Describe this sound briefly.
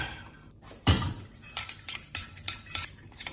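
A metal spoon clinks and scrapes against a ceramic plate and a steel saucepan as cooked farro is spooned out and stirred.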